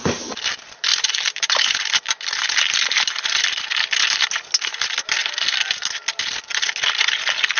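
A toy playset's cardboard box being opened and its plastic parts handled: irregular rustling, scraping and clicking of cardboard and plastic, starting about half a second in.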